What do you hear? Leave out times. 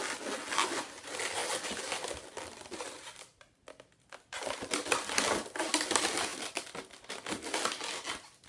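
Latex 260 twisting balloons being handled and twisted by hand: irregular rubbing, squeaking and crinkling of the rubber.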